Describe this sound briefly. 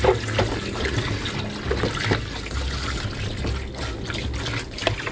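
Water from a garden hose splashes steadily into the bottom of a top-loading washing machine's tub, rinsing the exposed hub where the pulsator has been removed. Scattered small knocks and splashes come from a hand scrubbing in the stream.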